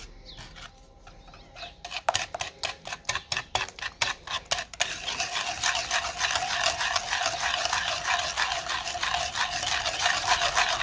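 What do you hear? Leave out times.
Wire whisk beating a runny egg, sugar and oil mixture in a glazed ceramic bowl. The strokes are quick and steady.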